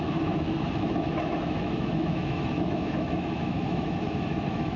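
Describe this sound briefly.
Osaka Metro 70 series linear-motor subway car running at speed through a tunnel, heard from inside a motor car: steady running noise of wheels on rail with several steady tones layered in.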